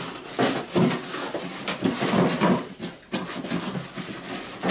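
Welding cables and an electrode holder pulled out of a cardboard box: irregular rustling, scraping and knocking of cardboard, packaging and cable being handled, in several separate bursts.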